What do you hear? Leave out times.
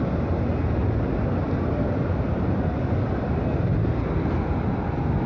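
City street traffic.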